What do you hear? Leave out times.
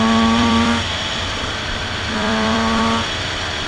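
Two-stroke dirt bike engine heard from on board, revving in short repeated bursts as the throttle is opened and closed.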